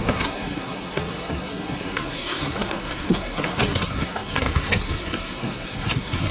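Plastic tarpaulin crackling and rustling as kittens scramble over it. Sharp clicks and taps start about two seconds in, over a steady background hiss.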